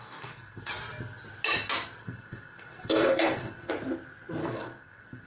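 Steel slotted spoon and a pan clinking and knocking against an aluminium kadai as cooking oil is strained into it. The clanks come irregularly: a sharp pair about one and a half seconds in and a louder clattering run just after halfway.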